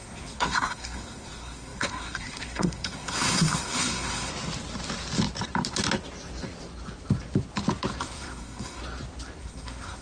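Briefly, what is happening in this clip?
Painting tools being handled on a tabletop.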